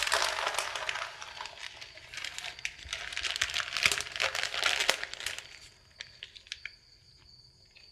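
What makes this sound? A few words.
plastic wrapping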